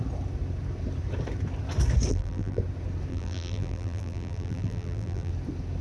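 Steady low engine and road noise of a car driving, heard from inside the cabin, with one brief louder thump about two seconds in.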